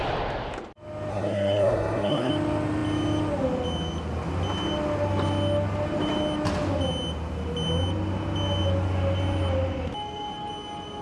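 A vehicle engine runs with a slowly wavering pitch while a high warning beeper sounds at a steady rhythm, about two beeps a second, as an aircraft tow tractor moves. About half a second in, a rushing noise cuts off abruptly.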